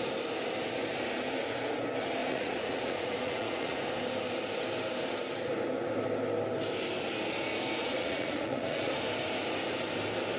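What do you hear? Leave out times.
Walk-behind drum floor sander running, its motor and sanding drum grinding across a wooden floor with a steady, loud noise.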